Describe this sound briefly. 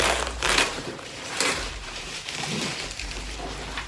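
Plastic bubble wrap crinkling and rustling in irregular crackles as it is pulled off a bottle.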